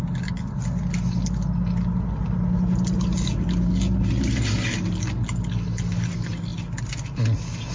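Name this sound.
vehicle engine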